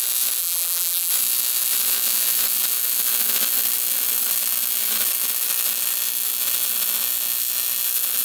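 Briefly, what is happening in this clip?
An AC TIG welding arc from an AHP AlphaTIG 200X on 1/8 in aluminium flat stock, making a steady buzzing hiss as the bead is laid with hand-fed filler rod.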